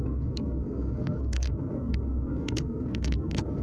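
Wind rumbling on the microphone of an action camera on a road bike moving at about 50 km/h, a loud, steady low roar, with scattered sharp clicks several times a second.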